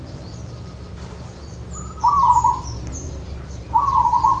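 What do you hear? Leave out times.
Zebra dove (perkutut) cooing.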